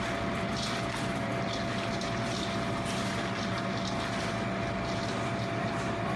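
Steady mechanical hum of kitchen machinery with a constant held tone, and over it the faint, irregular rustle and crunch of shredded cabbage slaw being tossed by gloved hands in a stainless steel bowl.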